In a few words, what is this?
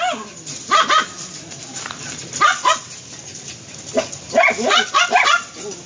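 dog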